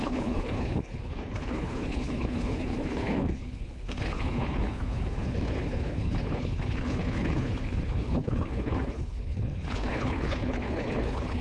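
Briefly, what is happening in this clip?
Mountain bike running down a rocky dirt trail: a continuous rumble and rattle of tyres and bike over rock, with wind on the microphone and a steady hum throughout.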